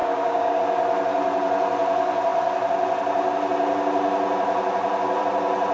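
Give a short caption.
Hotpoint Ultima WT960 washing machine spinning its empty drum at about 800 rpm on an intermittent spin between rinses: a steady motor whine.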